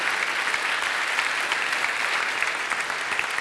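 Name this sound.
applause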